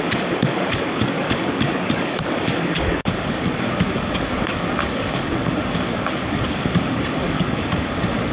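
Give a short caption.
Open wood fire crackling.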